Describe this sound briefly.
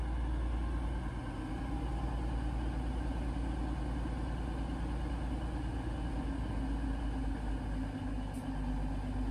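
East Midlands Railway Class 222 Meridian diesel multiple unit approaching and running along the platform.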